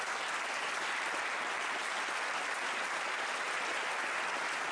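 Large audience applauding, the clapping starting suddenly and holding steady and dense.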